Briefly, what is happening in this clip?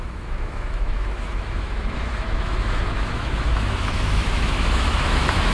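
Motor vehicle passing in street traffic.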